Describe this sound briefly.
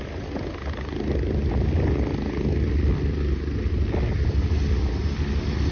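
AgustaWestland AW109 twin-engine helicopter coming in to land and settling onto the grass: loud, steady rotor and turbine noise.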